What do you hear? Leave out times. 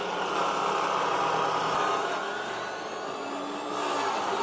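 Jobsite table saw ripping long weathered wooden boards lengthwise into narrow strips, the blade's pitch shifting as it cuts.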